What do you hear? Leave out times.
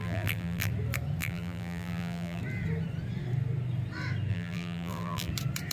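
Lollipop wrapper crinkling and tearing in the fingers as a stick lollipop is unwrapped, in a string of sharp clicks and rustles. Birds call now and then in the background over a steady low hum.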